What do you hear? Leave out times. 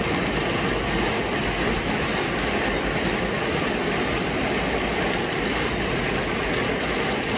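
A long train of model empty coal wagons rolling past on model railway track: a steady rumble with faint clicking from the wheels.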